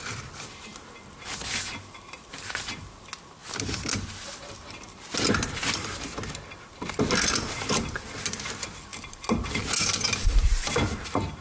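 Metal clicks, clinks and short scrapes in irregular bursts as pliers grip a brake caliper and try to press its piston back in; the piston is a little stuck and barely moves.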